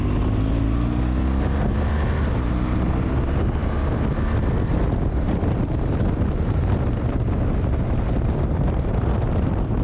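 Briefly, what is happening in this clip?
BMW R1200GS Adventure's flat-twin boxer engine running under way, with wind buffeting the microphone.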